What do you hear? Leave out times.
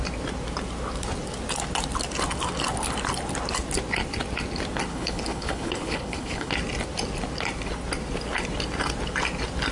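Close-miked chewing of spicy pork cartilage and chicken feet: a continuous, irregular run of small sharp crunches and clicks as the cartilage is bitten through.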